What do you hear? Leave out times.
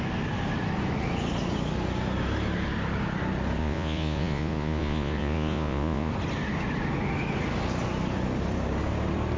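Onboard sound of a 9 hp Pilotkart rental go-kart engine running hard at racing speed, its revs rising and falling again and again through the corners of the lap.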